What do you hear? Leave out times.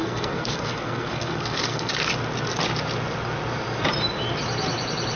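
A yellow onion being peeled by hand and handled over a plastic cutting board: a few short, scattered crackles and clicks of dry onion skin and handling.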